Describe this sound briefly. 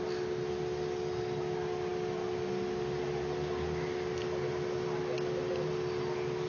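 A steady electrical or mechanical hum of unchanging pitch over a low noise bed.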